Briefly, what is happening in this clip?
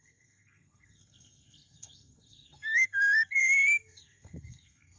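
Female white-rumped shama calling.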